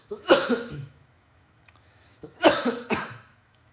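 A person coughing twice, a few seconds apart: a lingering cough that has not yet cleared up.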